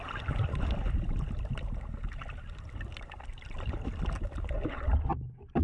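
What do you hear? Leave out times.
Water splashing and sloshing close to the microphone, full of small crackles and gurgles. The sound goes briefly muffled and near-silent a few times.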